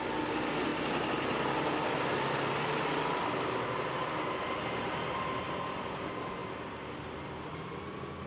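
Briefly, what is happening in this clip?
New Holland T7.230 tractor pulling a high-sided trailer across a field, driving past.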